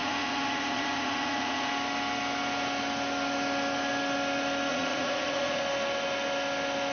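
Steady electrical hum and whir from the open electrical cabinet of a powered-up Haas TL-1 CNC lathe, with several constant tones over an even hiss.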